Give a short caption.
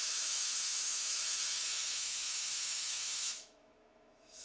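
Handheld gas torch flame hissing steadily while heating a small metal part.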